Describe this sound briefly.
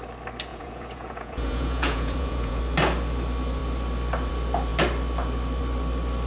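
Wooden spoon scraping and knocking against a stainless steel pan as thick polenta is scooped out into a bowl, with a few sharp knocks.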